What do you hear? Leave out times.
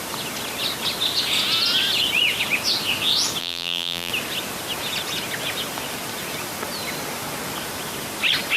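Wild songbirds chirping and twittering in scattered bursts, with one short rising note.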